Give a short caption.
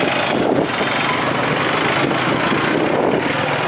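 Busy street traffic.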